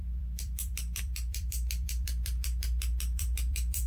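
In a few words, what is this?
paintbrush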